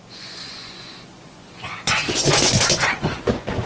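A pug making excited noises: a thin, high steady squeak near the start, then about a second of loud, rapid snorting and scuffling about halfway through, with a few shorter snorts after it.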